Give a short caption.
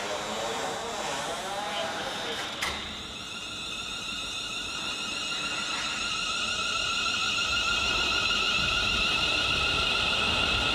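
Class 350 Desiro electric multiple unit pulling away: its traction equipment gives the typical Desiro whine, several steady high tones at once, that grows louder as the train gathers speed and passes.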